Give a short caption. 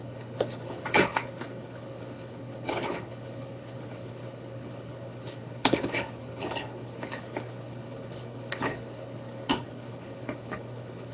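A measuring cup scooping brown sugar from a glass jar and knocking against the jar and a stainless steel stock pot.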